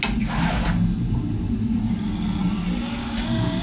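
Car wiper motor running with a low hum as it drives the vise. A sharp click comes about two-thirds of half a second in, and a faint whine rises in pitch near the end.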